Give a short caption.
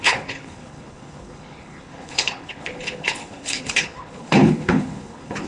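Scattered light clicks and taps from a caulking gun and plastic PVC cable-trunking channels being handled while silicone sealant is applied over screw holes.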